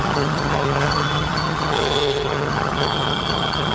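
Loud, steady street noise of a busy, narrow old-city bazaar lane: motor traffic and mingled voices, with a brief horn-like tone about two seconds in.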